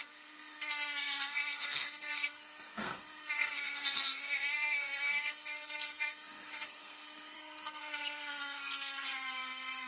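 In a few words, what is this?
rotary tool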